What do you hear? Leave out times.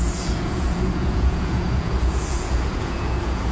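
Interior of a moving MTR M-Train (Metro-Cammell electric multiple unit): a steady low rumble of wheels and running gear on the track, with a few brief faint high-pitched squeaks scattered through it.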